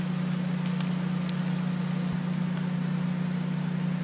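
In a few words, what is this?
hum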